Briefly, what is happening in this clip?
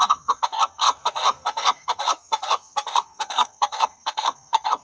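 Chukar partridge calling.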